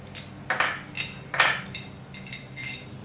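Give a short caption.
Metal parts of a dismantled scroll compressor being handled on a workbench, clinking and knocking together: about half a dozen sharp metallic clinks, each with a brief ring.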